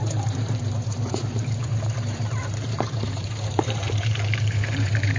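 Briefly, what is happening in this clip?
Water pouring and trickling into a concrete plunge pool: a steady splashing flow over a continuous low rumble.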